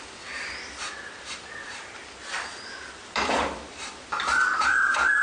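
Wooden spatula stirring and scraping thick rice-flour dough in a non-stick pan, in soft, faint strokes. A sharper knock comes about halfway through, then a steady high tone starts and holds.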